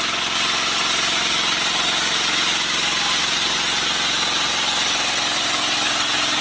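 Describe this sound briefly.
Homemade engine-driven band sawmill cutting lengthwise through a log: the engine runs steadily under load while the band blade hisses through the wood.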